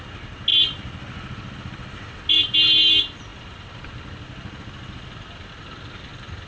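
Vehicle horn tooting three times, a short toot just under a second in, then a short one and a longer one at about two and a half to three seconds, over a low steady engine hum.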